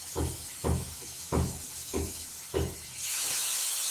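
Marinated chicken drumstick sizzling in hot oil in an aluminium frying pan: a loud, steady hiss that starts suddenly about three seconds in as the raw piece goes into the pan. Before it come several soft low thumps.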